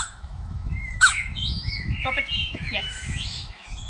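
Small birds chirping and calling: two short falling calls near the start and about a second in, then a run of mixed chirps, over a steady low rumble.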